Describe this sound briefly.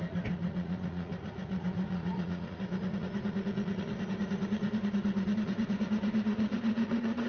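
A diesel Dodge Ram pulling truck runs hard under load dragging a weight-transfer sled.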